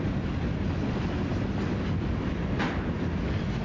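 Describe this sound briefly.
Freight train passing close by.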